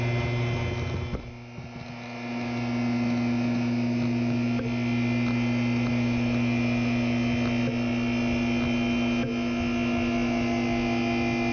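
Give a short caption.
Electric-hydraulic pump motor of a Forward two-post car lift giving a loud, steady hum as it raises the car.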